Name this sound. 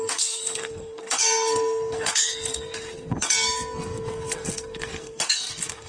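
rifle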